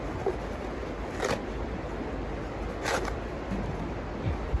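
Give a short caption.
Sharp clicks and snaps from kindling being lit and handled in the firebox of a small steel camp wood stove: a few light ticks.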